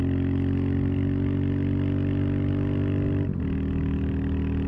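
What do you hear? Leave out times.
Royal Enfield Classic 350's single-cylinder engine running under load on the move.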